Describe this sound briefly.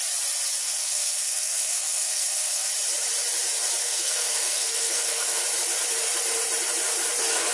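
Eaton 10 hp single-phase piston air compressor running steadily under load as it fills its 80-gallon tank.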